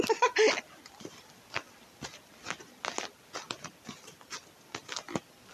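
Footsteps crunching in packed snow, soft and irregular, about two steps a second, after a short burst of voice at the start.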